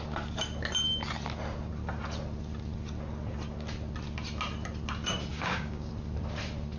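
Metal putty knife scraping and tapping as it spreads and presses Bondo body filler into a defect in a wooden board: a run of short scrapes and light clinks, busiest in the first second and a half, with a brief ring from the blade about a second in.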